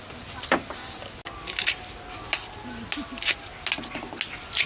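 Large knife chopping into a peeled green mango held in the hand, shredding it for salad: about ten crisp, sharp cuts at an irregular pace.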